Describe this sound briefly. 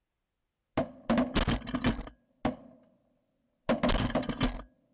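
Several shotguns firing in ragged volleys.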